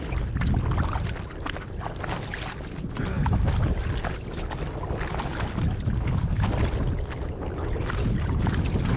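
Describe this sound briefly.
Kayak paddle blades dipping into and splashing lake water stroke after stroke beside an inflatable kayak, with wind rumbling on the action camera's microphone throughout.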